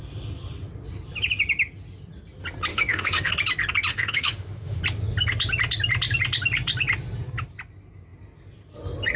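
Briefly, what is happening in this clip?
Female yellow-vented bulbul (trucukan) chattering in fast, dense trills: its call to a male.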